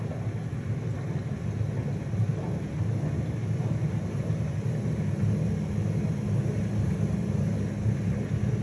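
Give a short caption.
Privileg top-loading washing machine running with a loud, steady rumble.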